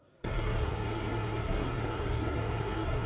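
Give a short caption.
A cordless grease gun runs in three spells with a ratcheting pump sound, pumping grease into the loader grapple's fittings.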